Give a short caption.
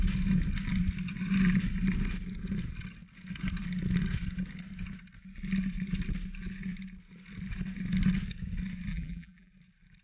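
Mountain bike riding fast down a dirt trail: tyres rolling and crunching over dirt and stones, with wind buffeting the camera's microphone.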